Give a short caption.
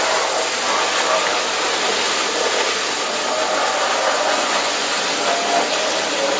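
Steady background hiss.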